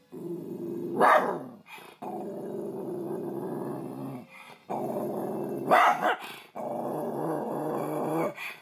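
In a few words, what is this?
dog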